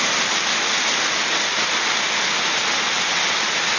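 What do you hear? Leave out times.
Heavy rain falling steadily in a downpour: a dense, even hiss with no let-up.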